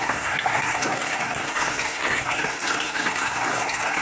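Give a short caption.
Steady heavy rain on a tin roof, with runoff pouring off the roof edge in a stream and splashing.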